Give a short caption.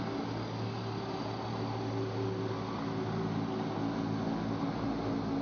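Busy street traffic: motorcycles, scooters and buses passing in a steady stream of engine hum and tyre noise, with occasional horn toots.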